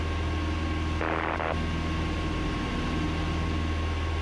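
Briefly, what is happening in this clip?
Steady cabin drone of a Piper Twin Comanche PA-30B's two four-cylinder Lycoming engines and propellers in flight, on approach with the gear down.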